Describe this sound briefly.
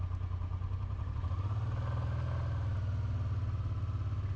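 Honda Transalp 700's V-twin engine running at low revs while the bike rolls slowly.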